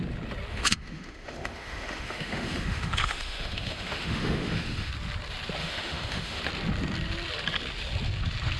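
Mountainboard rolling fast over a dirt trail, its wheels rumbling over the rough ground with wind buffeting the microphone, and a sharp click about a second in.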